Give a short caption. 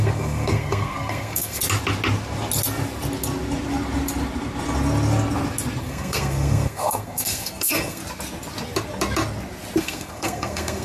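Metal spoon clinking and tapping against an aluminium pressure cooker while spices are spooned onto raw mutton pieces: irregular sharp clinks scattered through, over a low background rumble.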